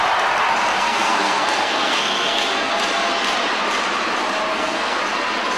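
Ice hockey arena crowd: a steady noise of many voices and shouting from the stands.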